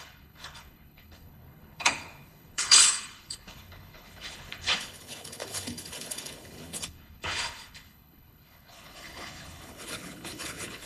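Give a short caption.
Steel tubing clanking and knocking as it is handled and worked through a small roller clamped in a vise to arch it: a run of irregular metal clanks and scrapes.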